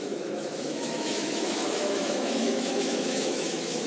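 A handheld eraser rubbing back and forth across a whiteboard, wiping off marker writing: a continuous dry rubbing noise.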